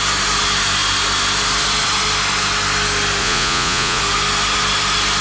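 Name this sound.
drill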